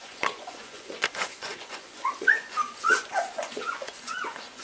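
Two-week-old Labrador puppies squeaking and whimpering while nursing: a run of short, high squeaks starting about halfway through, after a few soft clicks.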